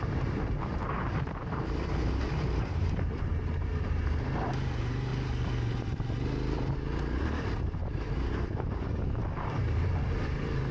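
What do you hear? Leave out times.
Yamaha Ténéré 700's parallel-twin engine running under way on an off-road ride, its note shifting up and down with the throttle, with a few short knocks along the way.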